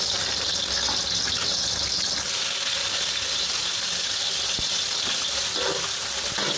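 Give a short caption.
Eggs and garlic frying in oil in an aluminium wok.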